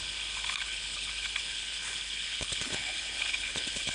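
Steady hiss with scattered light clicks and knocks: one sharp click about a second in, then small clusters of clicks near the middle and toward the end.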